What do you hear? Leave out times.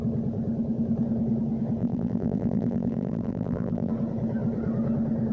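A small engine running steadily, with one sharp click late on.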